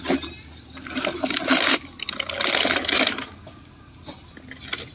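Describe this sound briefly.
Plastic toy truck being pushed over dry dirt and gravel.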